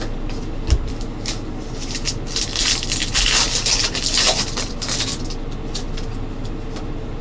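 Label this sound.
card pack wrapper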